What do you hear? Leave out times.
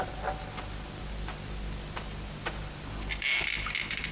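Scattered clinks and knocks of hard objects being handled.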